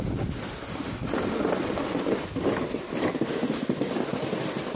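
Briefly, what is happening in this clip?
Red plastic snow pusher sliding over thin snow and asphalt as it is pushed along.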